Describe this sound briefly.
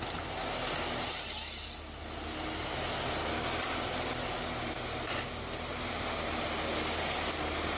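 Valmet 941.1 forestry harvester running steadily under hydraulic load, while its harvester head's chainsaw cuts through maritime pine logs several times. Each cut is a short burst of high whining and tearing.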